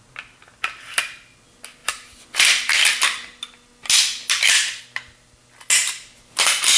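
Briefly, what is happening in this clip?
Heckler & Koch SFP9 Match OR 9mm pistol being reassembled by hand: a run of metal and polymer clicks and scrapes as the barrel and recoil spring go into the slide and the slide slides back onto the frame.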